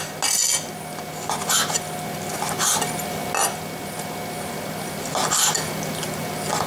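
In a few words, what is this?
kitchen knife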